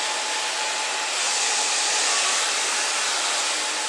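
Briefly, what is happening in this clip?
Handheld hair dryer running steadily as short hair is blow-dried: a continuous rushing of air with a faint steady whine.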